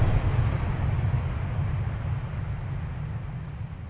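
A low, steady rumble that fades slowly away.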